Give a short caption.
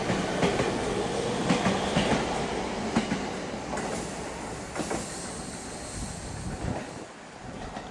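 JR E231-series electric commuter train pulling into a platform and slowing: the motor whine falls in pitch as it brakes, and the wheels clack over rail joints in a regular run of knocks.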